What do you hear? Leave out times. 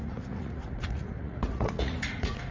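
Dogs panting during rough play.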